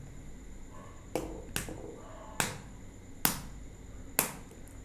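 Raw egg being tapped to crack its shell: five sharp taps, the first two close together, then roughly one a second.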